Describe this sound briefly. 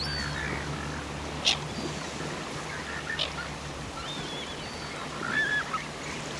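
Caspian terns calling.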